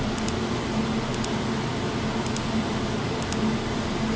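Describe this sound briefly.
A laundry machine running nearby: a steady mechanical hum and low rumble that does not change.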